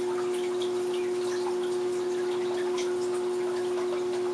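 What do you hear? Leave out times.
Steady electrical hum on one unbroken tone, with faint scattered ticks and scratches from quail chicks moving about in wood shavings.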